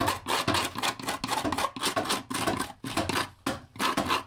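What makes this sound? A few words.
adze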